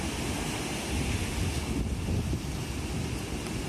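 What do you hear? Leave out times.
Strong wind buffeting the microphone over the steady wash and crash of sea waves breaking on a beach.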